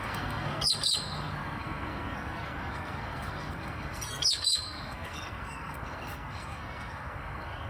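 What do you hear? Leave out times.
Cockatoos calling from a tree.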